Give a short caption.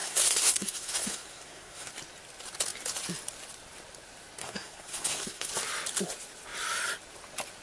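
Dry fallen leaves rustling and crackling as a hand searches through leaf litter and picks small mushrooms.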